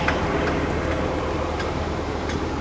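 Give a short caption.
Heavy diesel vehicle engine idling steadily, a continuous low hum.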